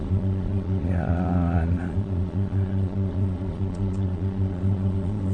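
A steady low machine hum, with a couple of faint clicks about three and a half seconds in.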